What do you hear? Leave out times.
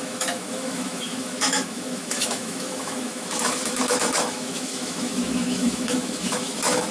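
Hot oil crackling and popping around gulab jamun dough balls deep-frying in a kadai: irregular sharp pops over a steady low hum.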